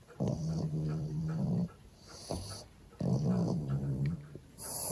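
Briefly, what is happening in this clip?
Pug breathing noisily.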